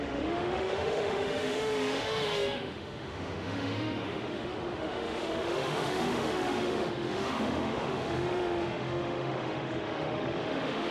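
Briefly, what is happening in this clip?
Dirt-track race cars' V8 engines running hard around the oval during hot laps, their pitch repeatedly rising and falling as they accelerate and lift.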